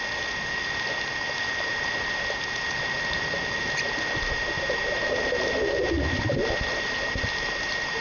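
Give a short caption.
Underwater ambience during a breath-hold dive.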